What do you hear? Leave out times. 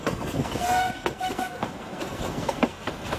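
Steam train running, its coaches knocking and rattling over the rail joints.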